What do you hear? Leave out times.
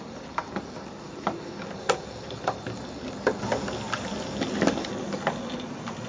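OO gauge model tank locomotive running on its track: irregular sharp clicks and ticks as its wheels pass over rail joints and points, over a low steady running noise.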